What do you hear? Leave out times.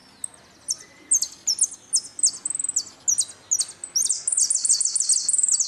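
Argentine jilguero (saffron finch) singing.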